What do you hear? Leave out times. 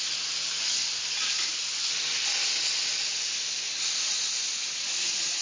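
Lamb pieces searing in hot rendered lamb fat in a stainless steel pan: a steady, even sizzle over high heat as the meat browns and forms a crust.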